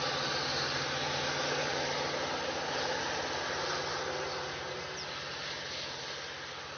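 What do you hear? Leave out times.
EMD F59PH diesel-electric locomotive working hard as it pulls its train away, the engine running loud with a high whine that slowly rises in pitch.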